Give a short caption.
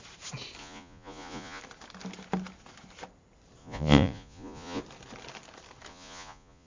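Rustling and handling of packing material and parts in a shipping box.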